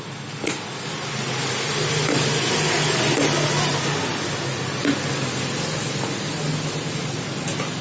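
Snap-clip plastic food container being handled and unlatched: sharp plastic clicks, about four spread over the first half and a quick pair near the end, over a steady low hum.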